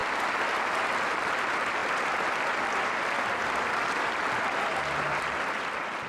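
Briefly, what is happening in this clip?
Audience applause: a few scattered claps.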